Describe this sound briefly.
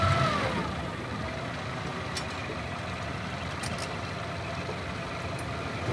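Outboard motor of a rigid inflatable boat running.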